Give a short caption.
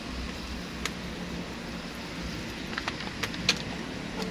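Metal slotted spatula stirring and tossing green beans and pork in a metal wok over a steady sizzle.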